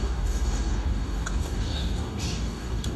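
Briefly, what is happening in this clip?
Chewing a rock-hard dried fish: a string of short, irregular crunches and sharp clicks.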